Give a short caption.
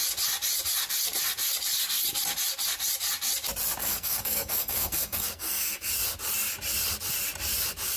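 Sandpaper rubbed back and forth by hand over the steel guard and blade of an old sword, a steady run of quick scraping strokes, taking the dark corrosion off the metal.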